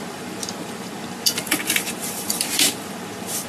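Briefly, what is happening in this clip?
Sparse small metallic clicks and taps as a steel pick pulls back and lets go of the brush springs on a 6-volt Autolite starter, seating the carbon brushes in their holders.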